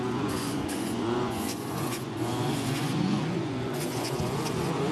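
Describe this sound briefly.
Several 1/5-scale HPI Baja petrol RC cars racing, their small two-stroke engines buzzing and revving up and down over each other.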